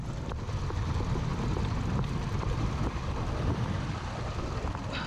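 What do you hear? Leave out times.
Outboard motor running with the boat under way, water rushing in the churning wake and wind buffeting the microphone, a steady loud noise throughout.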